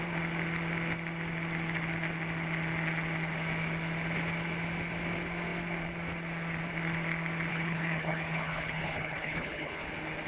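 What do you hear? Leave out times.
Vehicle engine running at a steady speed.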